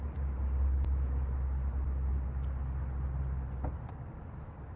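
Wind buffeting the camera microphone: a steady, loud low rumble with a hiss over it.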